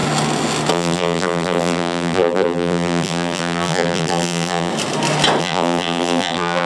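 Car-body assembly line: irregular sharp metallic knocks and clanks, several a second, over a steady low machinery hum.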